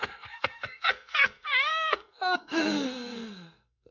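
A person laughing in quick repeated bursts, breaking into high-pitched giggles about two seconds in, then trailing off and fading out near the end.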